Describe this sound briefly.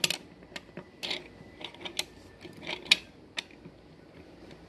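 Small plastic toys and a toy wagon handled on a wooden tabletop: a scatter of light clicks and taps as the wagon and figures are moved and set down.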